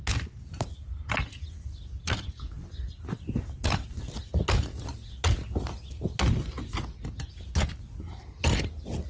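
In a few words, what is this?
hoe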